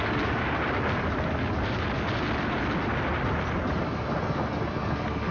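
Thunderstorm: rolling thunder rumbling over a steady, heavy downpour of rain.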